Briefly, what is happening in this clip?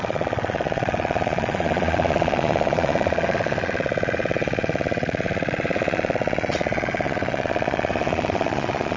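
A fishing boat's outboard motor running steadily with a rapid even beat, alongside the hiss of small surf breaking on the beach.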